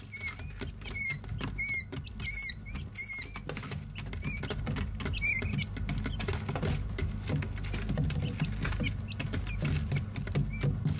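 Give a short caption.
Quail chicks pecking and scratching in gritty bedding and feed, a steady patter of small clicks with an occasional faint peep.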